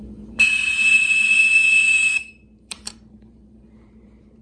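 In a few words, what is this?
whistle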